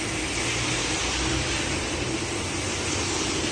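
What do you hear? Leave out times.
Road traffic on a wet road: buses and cars passing with engines running and a steady hiss of tyres on the wet tarmac.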